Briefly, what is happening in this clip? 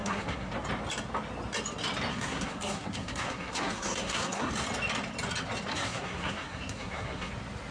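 Hitachi tracked excavator's diesel engine running steadily as its grab pulls at and lifts flood debris, with repeated sharp cracks and knocks of branches and logs breaking and striking.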